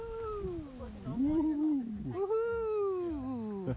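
A cat meowing three times in long, drawn-out meows that rise and then fall in pitch.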